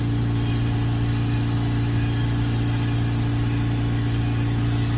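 Ford Transit diesel engine held steady at about 3000 rpm, its rev limit in restricted performance mode, heard from inside the cab, pushing DPF cleaning fluid through a blocked particulate filter. The engine note stays even, with no change in pitch.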